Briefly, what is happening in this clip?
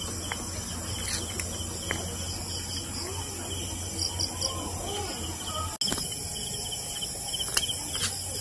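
Crickets chirring steadily in high-pitched continuous tones, with a few sharp clicks scattered through.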